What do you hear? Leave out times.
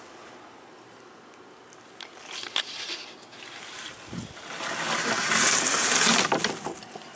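A person moving about outdoors: a few light clicks and a dull thud.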